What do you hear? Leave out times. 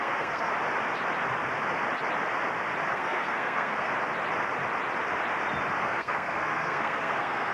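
Steady applause from a large tennis-stadium crowd, heard through an old TV broadcast recording.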